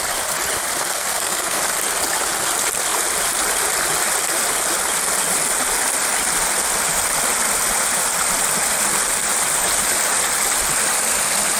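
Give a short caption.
Rain-swollen hillside stream rushing steadily, its floodwater running over a washed-out path.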